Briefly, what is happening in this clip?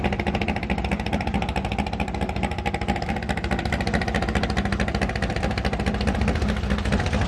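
Drag-race hot rod engines idling.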